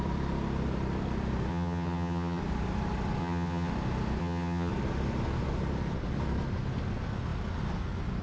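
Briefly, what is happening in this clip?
Go-kart engine running at speed, heard from onboard the kart, its pitch rising and falling gently as it laps the track.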